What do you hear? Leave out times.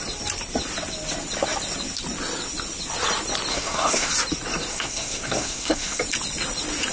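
Close-up eating sounds: a man chewing pig trotter and rice by hand, with irregular lip smacks and wet mouth clicks, over a steady high-pitched background drone.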